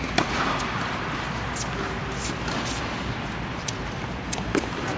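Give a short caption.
Tennis ball being struck by rackets and bouncing on a hard court during a doubles rally.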